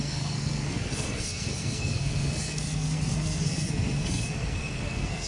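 Street noise with a steady low hum, and a few light clinks and scrapes of metal tongs against a grill grate.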